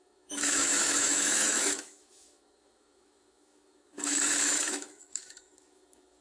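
Industrial sewing machine stitching a strip of viscose fabric in two short runs, about a second and a half and then about a second, with a few light clicks near the end.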